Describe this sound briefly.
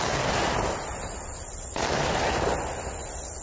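Iskra POTOK 16-shot, 18 mm fireworks cake firing.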